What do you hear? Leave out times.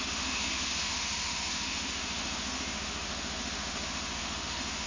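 Engine-driven band sawmill running steadily, its engine humming under the hiss of the blade ripping through a sengon log.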